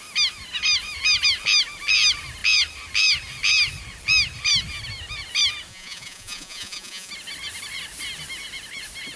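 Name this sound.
bird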